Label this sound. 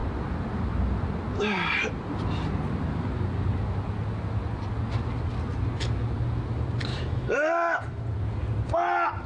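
man grunting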